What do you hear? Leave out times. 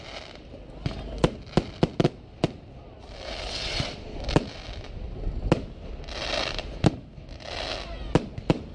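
Firework display: an irregular run of sharp bangs from bursting aerial shells, dozens of them, with brief stretches of hiss in between.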